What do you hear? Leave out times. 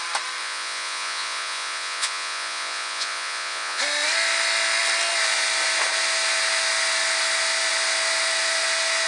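Service truck's hydraulic crane running, with a steady engine-driven pump whine.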